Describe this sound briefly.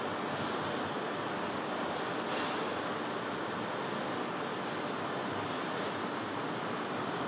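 A CNC roll-turning lathe running as it turns a steel roll.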